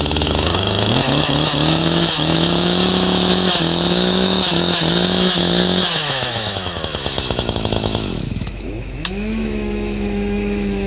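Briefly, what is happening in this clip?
Echo CS-590 two-stroke chainsaw test-run with its chain freshly refitted: after a steady low run, a few short revs.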